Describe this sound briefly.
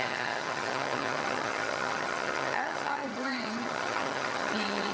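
Milling machine spindle starting up and running steadily at 600 RPM, spinning an edge finder in the chuck. The sound holds a constant pitch with several fine steady tones.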